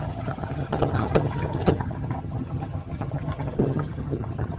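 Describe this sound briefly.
A pot of pork stew boiling hard under a glass lid: a steady bubbling, with many irregular small pops.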